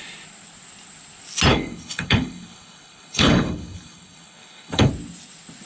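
A mallet knocking a U-joint bearing cap into the yoke of a double-cardan driveshaft: about five dull blows roughly a second apart, the loudest midway.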